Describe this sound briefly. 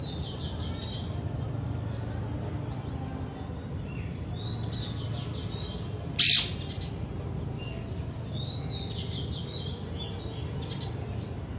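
Parakeet calling.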